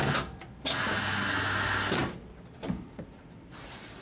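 Print-finishing machine trimming book pages to size: machine noise over a steady motor hum, a sharp clunk a little after two seconds in, then quieter mechanical clicks.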